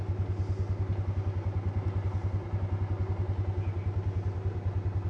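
Small engine running steadily with an even, rapid chugging pulse of about ten beats a second.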